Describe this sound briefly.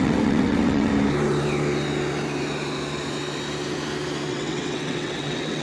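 Ninja countertop blender running at high speed, blending leafy greens, apple and water into a green juice.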